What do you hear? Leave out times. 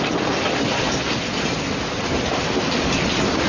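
Hail falling on a gravel yard and brick patio: a dense, steady patter of many small clicking impacts.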